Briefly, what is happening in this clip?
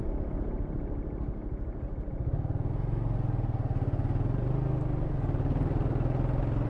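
Motorcycle riding at speed with heavy wind rumble on the mic.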